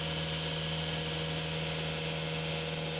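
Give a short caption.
Case 560 trencher's engine running at a steady speed while its D125 backhoe's boom and bucket are moved, the note shifting slightly a few times.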